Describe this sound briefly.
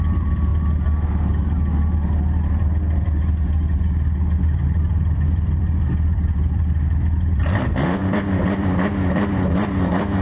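Demolition derby car's engine heard from inside its stripped cabin: a steady low idle rumble.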